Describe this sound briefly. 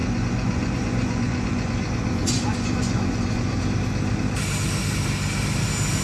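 Heavy mobile crane's diesel engine running steadily as it holds a suspended precast concrete beam.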